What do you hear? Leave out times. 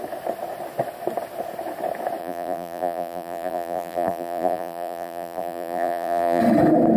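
Underwater sound picked up by a camera on the seabed.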